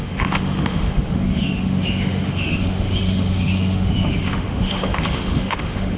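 Steady low hum of a small boat's electric trolling motor. Midway, a bird calls a run of about seven short, evenly spaced high notes, and a few sharp clicks come from the rod and reel.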